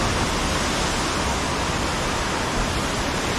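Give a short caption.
Ocean surf breaking on a rocky shoreline: a steady wash of waves with a deep rumble, swelling a little now and then.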